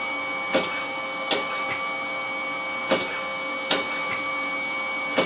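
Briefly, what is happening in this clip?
ARTAS robotic hair-transplant system harvesting follicular grafts.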